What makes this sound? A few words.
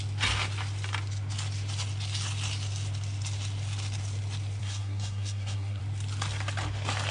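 salt rustling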